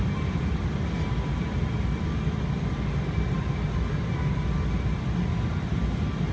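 Steady low rumble of a Boeing 777's engines and airflow heard inside the passenger cabin on approach to landing, with the landing gear extended.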